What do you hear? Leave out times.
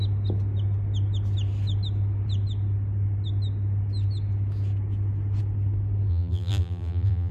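Baby chick peeping.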